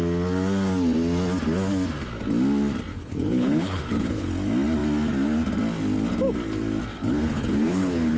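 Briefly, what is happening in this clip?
Dirt bike engine revving up and down while riding singletrack.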